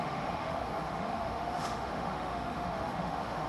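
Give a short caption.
Steady hum inside an Odakyu 1000-series electric commuter train car.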